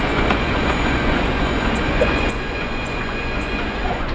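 Cordless drill running a long mixing paddle through a 5-gallon bucket of liquid soft-bait plastic, a steady motor whine with churning, stirring the settled hardener back in. It gets quieter about halfway through.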